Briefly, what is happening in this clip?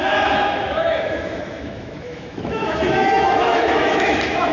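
Players' voices calling out across a large indoor sports hall.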